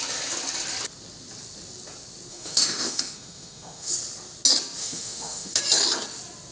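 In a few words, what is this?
wok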